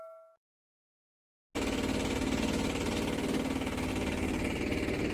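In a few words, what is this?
boat engine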